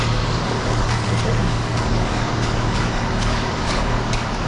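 Ready-mix concrete truck's diesel engine running steadily with a low drone while it discharges concrete. Over it, intermittent scrapes of rakes dragged through wet concrete.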